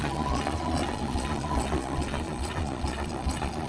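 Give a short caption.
Steam traction engine under way at walking pace: a steady, even beat of exhaust and motion over a low rumble, slowly growing fainter as it draws away.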